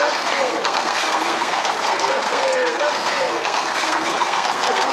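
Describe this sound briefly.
Many horses' hooves clattering steadily on an asphalt road as a pack of Camargue horses moves along at a walk. A crowd shouts and calls all around, with the footsteps of people running alongside.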